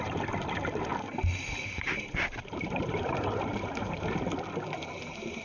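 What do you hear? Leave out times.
Scuba diver breathing through a regulator, heard through a GoPro's underwater housing.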